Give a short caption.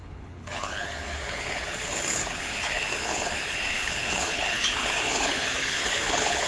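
A single click.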